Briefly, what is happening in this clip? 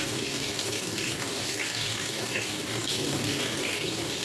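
Water running steadily in a twin-tub washing machine.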